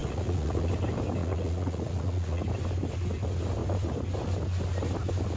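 Motor yacht's engines running steadily underway as a loud low drone, with wind buffeting the microphone.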